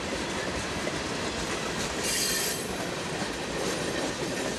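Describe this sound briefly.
Freight train cars rolling past at close range: a steady rumble of steel wheels on rail with continual clickety-clack over the rail joints.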